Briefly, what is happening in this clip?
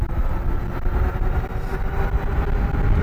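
Eahora Juliet e-bike's electric hub motor whining under power, its pitch rising slowly and steadily as the bike gathers speed, over a constant rumble of wind and road noise.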